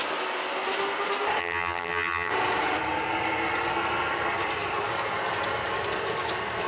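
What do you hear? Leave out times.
O scale model CTA 'L' train running along its track, with a steady run, a motor whine that rises and falls and many small clicks.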